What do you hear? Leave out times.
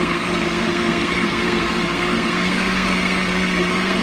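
SQ Professional countertop blender switched on and running steadily, its motor blending strawberries, banana and milk into a smoothie.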